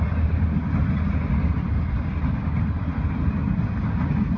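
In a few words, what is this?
freight train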